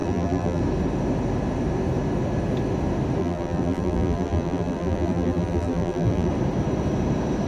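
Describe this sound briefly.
Steady cabin noise inside an Airbus A321 airliner on approach: the even drone of the engines and rushing airflow, heaviest in the low range, with a few faint steady high tones over it.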